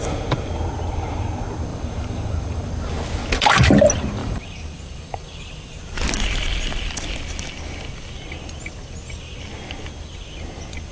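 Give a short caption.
Water sloshing around a small fishing boat.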